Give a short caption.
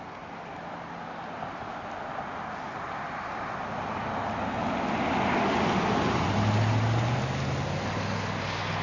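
Emergency vehicles driving past.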